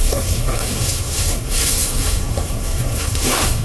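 Fabric rustling and rubbing as a knee-high sock is pulled up over leggings: short scratchy swishes, with a louder one near the end, over a steady low hum.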